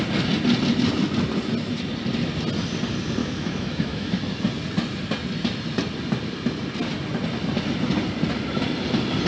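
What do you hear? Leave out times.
Loaded container freight train of articulated Sggmrss wagons passing close by: a steady rolling rumble.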